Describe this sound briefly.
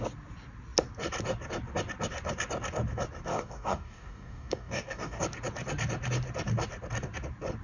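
A coin scraping the coating off a paper scratch card in quick, faint strokes.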